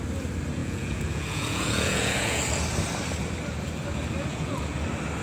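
Road traffic: a car passes, its noise swelling and fading about one and a half to three and a half seconds in, over a steady low rumble.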